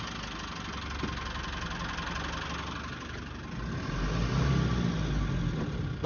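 Safari bus engine running, heard from inside the cabin as the bus drives along, the low rumble growing louder about four seconds in. A single sharp knock near the end.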